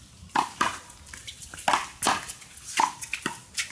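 Small rubber handball smacked by open hands and striking the concrete handball wall and court in a rally: a quick, irregular string of sharp smacks, several each second.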